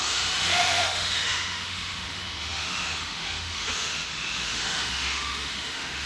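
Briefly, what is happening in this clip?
Brushless electric RC car motors whining, the pitch rising and falling over and over as the cars speed up and slow down.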